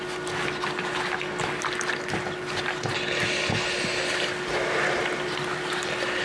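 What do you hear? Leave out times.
Wet fabric being kneaded and pressed down by gloved hands in a metal bowl of dye liquid: faint, irregular squishing and sloshing with small clicks.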